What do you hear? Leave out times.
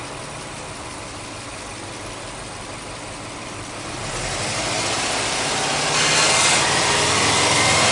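Subaru Impreza WRX STi's turbocharged flat-four boxer engine idling.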